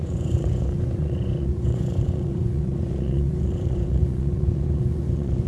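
Black kitten purring continuously while it is stroked on a lap: a low, steady rumble.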